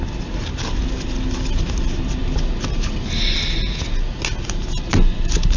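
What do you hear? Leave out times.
Sports trading cards handled in the hands: faint sliding and rustling of cards through the fingers, with a few light clicks and taps.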